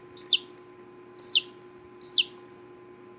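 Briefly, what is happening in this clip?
Newly hatched chick peeping.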